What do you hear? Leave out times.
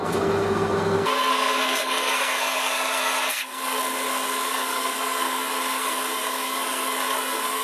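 Boxford lathe running.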